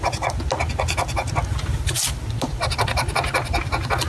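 Scratch-off lottery ticket being scraped with a flat hand-held scraper: quick, short rasping strokes several times a second as the coating comes off the play area, with a couple of louder strokes a little over two seconds in.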